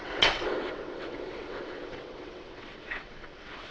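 Handling noise: a single sharp knock about half a second in, then a brief rustle and a couple of light clicks near the end, over a steady hiss.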